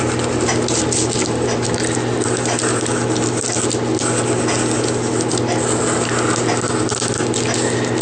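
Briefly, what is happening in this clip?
Number two pencil scratching in short, irregular strokes over tracing paper laid on fabric, redrawing lines to transfer the graphite on the paper's back by pressure.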